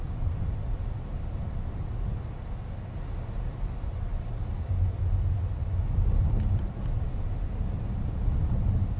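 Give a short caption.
Steady road and tyre rumble inside the cabin of a moving Chrysler Pacifica minivan, swelling slightly a couple of times.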